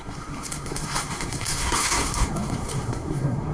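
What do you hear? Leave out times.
Hands handling a stack of glossy Panini Prizm trading cards and their wrapper: crinkling and rustling.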